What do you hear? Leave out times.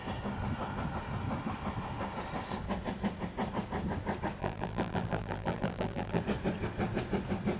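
GWR Manor class two-cylinder 4-6-0 steam locomotive 7802 'Bradley Manor' hauling a passenger train under steam, its exhaust beating in a steady rhythm.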